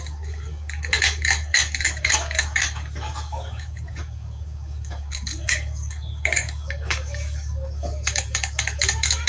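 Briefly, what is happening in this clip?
A round steel padlock being handled and turned in the hands: quick runs of small metallic clicks and rattles, in three bursts, over a faint low hum.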